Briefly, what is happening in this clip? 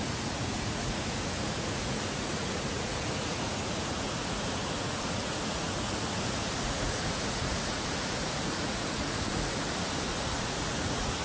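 A large waterfall falling into its plunge pool close by: a loud, steady rush of water that holds level throughout.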